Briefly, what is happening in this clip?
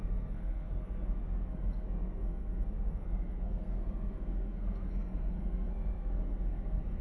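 A vehicle engine running steadily, heard from inside the vehicle as a low rumble.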